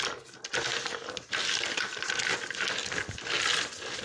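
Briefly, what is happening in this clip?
Soap batter being mixed in a plastic pitcher.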